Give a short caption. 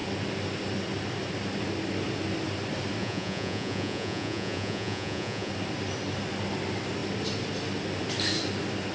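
Steady electrical machine hum of commercial kitchen equipment.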